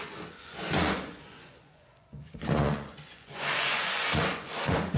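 Plywood crosscut sled handled on the table saw: a few wooden knocks with rough sliding scrapes between them.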